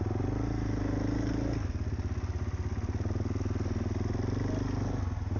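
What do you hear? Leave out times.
Enduro motorcycle engine running at a low, steady idle with an even, rapid firing pulse.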